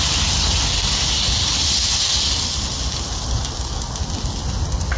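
Pork chop sizzling in a frying pan on a gas stove as it is turned and pressed down, loudest about two seconds in and dying down after about three seconds. A short clack near the end.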